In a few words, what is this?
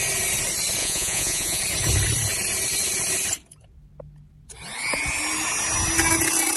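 rotary tool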